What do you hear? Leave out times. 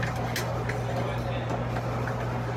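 Steady low hum of the True prep cooler's refrigeration running, its compressor and condenser fan switched on by the new thermostat.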